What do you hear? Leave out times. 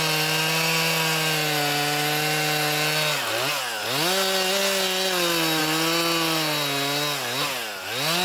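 Stihl MS 261 C two-stroke chainsaw running at full throttle while cutting through logs, its engine held at a steady pitch under load in the cut. The revs dip and climb back several times as the saw comes out of one cut and goes into the next.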